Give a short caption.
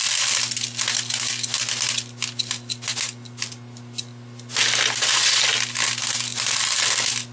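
Plastic bag crinkling and small craft rocks rattling and scattering onto a tray as they are poured and pressed onto a candle. The sound comes in several bursts with short pauses between.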